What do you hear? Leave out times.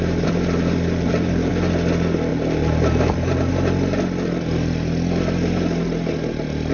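Vespa scooter engine running while riding, its pitch stepping up and down with the throttle.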